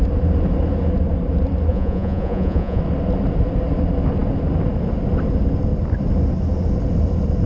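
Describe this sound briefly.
Wind rushing over a handlebar-mounted GoPro Session and road-bike tyres rumbling on asphalt on a fast downhill: a loud, steady rush over a deep rumble.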